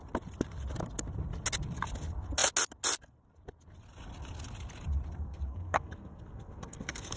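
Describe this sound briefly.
Scraping, rubbing and irregular light clicks of a gloved hand working in around a Honda Civic's crankshaft timing sprocket and water pump.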